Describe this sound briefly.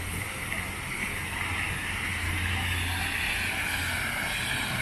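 Large fountain's water jet spraying and splashing into its basin, a steady rushing hiss, with a steady low hum underneath.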